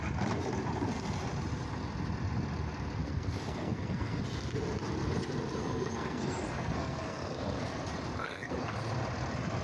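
Automated side-loader garbage truck running at the curb, its engine and hydraulics working steadily as the side arm grabs a cart. Near the end the arm lifts the cart up over the hopper, and a brief rising whine comes shortly before.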